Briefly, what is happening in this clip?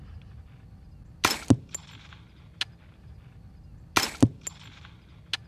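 Three shots from a .45 carbine fitted with a Griffin Revolution 45 suppressor, firing subsonic +P+ hollow-point ammunition.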